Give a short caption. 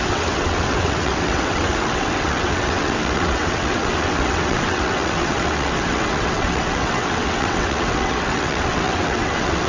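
Torrential monsoon rain pouring down in a loud, steady hiss that does not let up.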